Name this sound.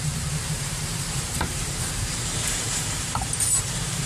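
vehicle engine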